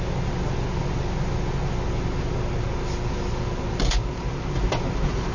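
Ford Escape power liftgate closing: a steady low hum in the cabin, then a heavy thump about four seconds in as the liftgate shuts and latches, followed by a lighter click.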